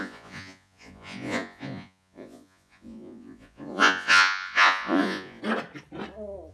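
Small puppies barking and growling as they play-fight: a run of short, irregular barks and growls, the loudest burst about four seconds in.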